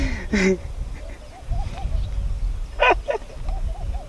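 A man's short, excited, honking squeals and giggles of glee, a few seconds apart, over a steady low rumble.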